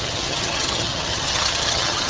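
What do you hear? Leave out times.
N-gauge model trains running: a faint whirring hiss of wheels on track and small motors.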